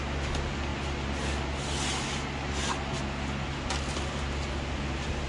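A steady low hum, with scattered faint rustles and soft clicks from things being handled. The loudest is a hissing rustle about one and a half seconds in.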